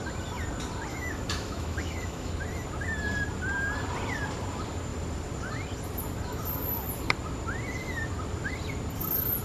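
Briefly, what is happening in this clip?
Baby macaque crying.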